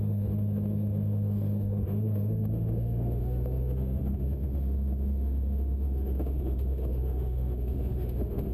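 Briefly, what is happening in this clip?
Race car engine heard from inside the stripped-out cabin, running loud under way with a low drone. Its pitch steps up and down a few times as the driver changes revs.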